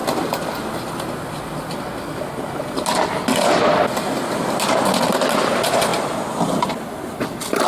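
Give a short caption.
Skateboard wheels rolling on pavement, with several sharp clacks of the board striking the ground during trick attempts.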